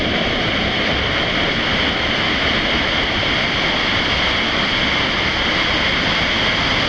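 Small waterfall falling steadily into a shallow rock pool: a loud, even splashing rush of water.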